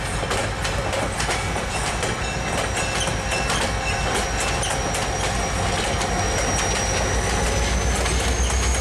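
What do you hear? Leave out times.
Passenger train rolling slowly past, wheels clicking steadily over the rail joints with a thin high wheel squeal.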